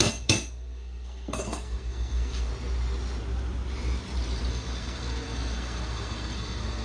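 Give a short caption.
Sharp metallic taps and clinks of tools on metal parts.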